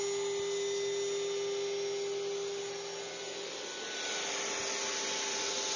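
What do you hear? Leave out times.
Spindle motor of a newly built CNC machine, run from a variable frequency drive, at its first start.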